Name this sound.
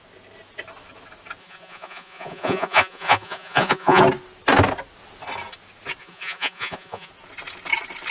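handling noise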